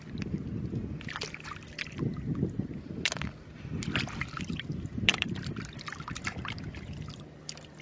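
Hands splashing and sloshing in shallow water while groping for snails, with short splashes and drips. A low rumble of wind on the microphone rises and falls underneath.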